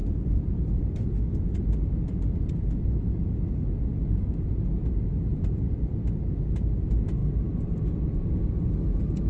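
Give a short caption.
Airliner cabin noise during the descent: a steady low rumble of engines and rushing air at a window seat.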